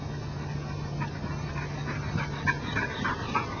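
A border collie panting close by, in short repeated breaths from about a second in. A low steady hum runs under the first three seconds.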